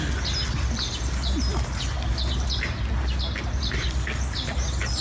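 Small birds chirping in the trees, short high-pitched calls about two a second, over a low steady hum.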